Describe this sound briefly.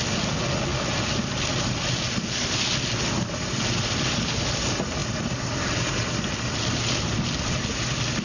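Steady, loud storm wind and rain noise heard from inside a moving vehicle, with a low road and engine rumble underneath and gusty flutter on the microphone.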